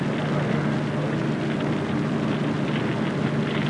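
Flames burning in a polypropylene-covered, polyurethane-foam couch: a steady rushing noise over a low hum, with light crackling coming in during the second half.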